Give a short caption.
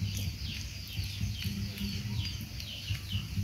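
Birds chirping in the background.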